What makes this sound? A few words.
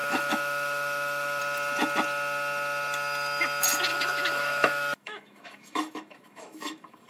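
woodworking hand tools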